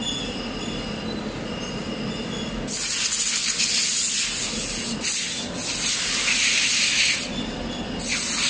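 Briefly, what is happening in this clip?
Surface grinder running with a steady hum.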